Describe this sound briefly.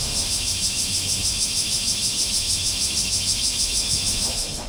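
A cicada singing.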